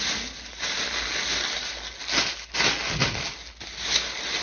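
Plastic bags and plastic-wrapped clothing packets rustling and crinkling unevenly as they are pushed and pressed into a cardboard box.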